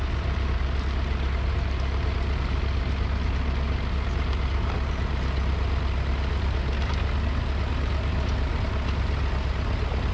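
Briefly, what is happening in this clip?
1969 McCormick 434's 2.5-litre four-cylinder diesel engine running steadily under load, pulling a two-furrow mounted plough through the soil.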